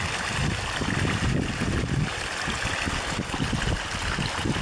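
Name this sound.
stream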